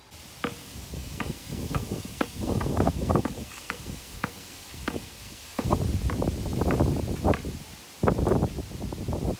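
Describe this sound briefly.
A basketball bouncing again and again on a hard outdoor court as it is dribbled and shot at a hoop: many sharp thuds, sometimes in quick runs, over a rumbling background noise.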